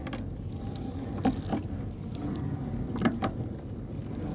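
Small fishing boat's engine running steadily, with a few sharp knocks on the boat, two close pairs of them.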